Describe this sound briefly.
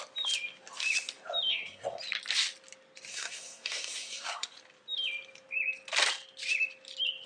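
Handfuls of potting soil scooped from a bag and dropped into plastic nursery pots: repeated short rustles and scrapes of soil, bag and pots. Between them a songbird repeatedly sings short phrases of quick falling notes, over a faint steady hum.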